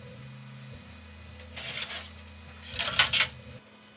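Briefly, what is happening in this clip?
Small 3D-printed plastic parts handled on a workbench: a click.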